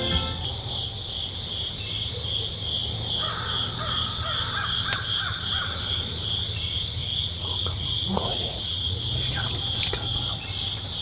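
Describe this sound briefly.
A steady, high insect chorus with an even pulsing trill runs throughout.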